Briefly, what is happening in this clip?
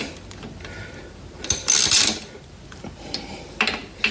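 Socket ratchet clicking in short runs as the starter motor's mounting bolts are snugged up, with scattered single metal clicks and clinks between the runs.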